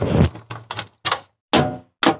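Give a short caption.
Screwdriver clicking and knocking against a stainless-steel RV cooktop as its mounting screws are loosened: a quick run of irregular taps and knocks.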